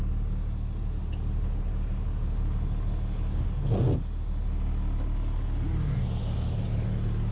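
Flatbed tow truck's engine running steadily, heard from inside the cab, with one short pitch-bending sound about halfway through.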